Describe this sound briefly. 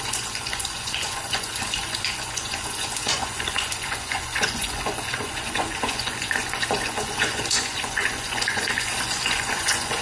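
Chicken pieces frying in hot oil in a frying pan.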